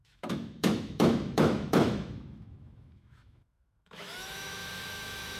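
Five sharp knocks in quick succession, then a cordless drill spins up and runs with a steady whine, drilling rivet holes through an aluminium door sill.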